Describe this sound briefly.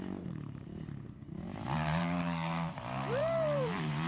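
Dirt bike engines revving hard and dropping back over and over, the pitch climbing and falling with throttle and gear changes.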